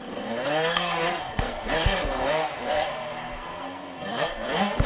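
Suzuki RM 85 two-stroke single-cylinder dirt bike engine revving up and down while being ridden, its pitch rising and falling repeatedly with the throttle, with a few low thumps on the onboard microphone.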